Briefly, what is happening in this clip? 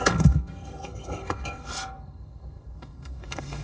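Clicks, rattles and scrapes of plastic trim, an air duct and wiring being handled against a bare metal dashboard support beam in a stripped car interior.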